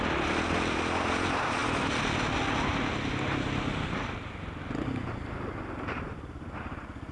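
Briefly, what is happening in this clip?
Off-road motorcycle engine heard from on board during a timed run on a dirt track, revving up and dropping back again and again as the rider accelerates and slows.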